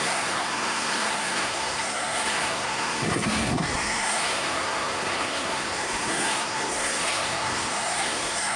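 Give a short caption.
Diesel engine note of a CrossCountry HST's class 43 power cars as the train draws slowly in, its pitch rising and falling.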